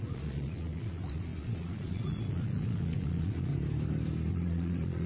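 A steady low rumble with no clear events, and faint high insect-like chirring above it.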